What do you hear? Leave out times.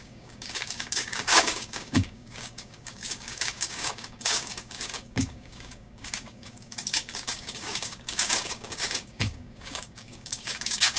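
Crinkling and tearing of baseball card pack wrappers being peeled open by hand, with light clicks and soft taps of cards being handled and set down on a stack.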